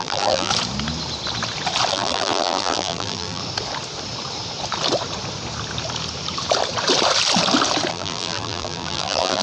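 A hand splashing and scrubbing in shallow, muddy, foamy water, in about five separate splashy bursts of up to a second each, over a steady watery hiss.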